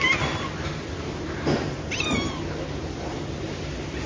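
A cat meowing twice in short, high-pitched calls, one at the start and one about two seconds in, the second falling in pitch at its end. A faint tap comes just before the second meow.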